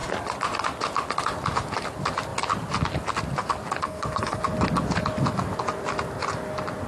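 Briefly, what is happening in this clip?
Hoofbeats of a ridden Saddlebred–Walking Horse cross clip-clopping at a quick, even pace on a hard driveway. The hoofbeats fade as the horse moves away.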